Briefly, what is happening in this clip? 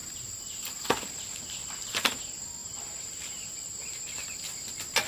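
A steady high-pitched insect chorus.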